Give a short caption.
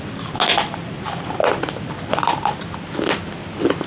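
Pieces of baked clay being bitten and chewed close to the mouth.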